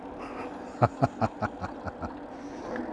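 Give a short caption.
A steady low hum of riding on an e-bike.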